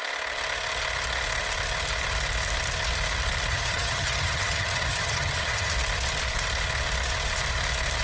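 A steady mechanical whirring clatter with fine rapid clicks, fading in at the start and out near the end.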